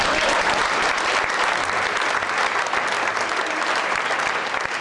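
Theatre audience applauding: dense, steady clapping that begins to die away near the end.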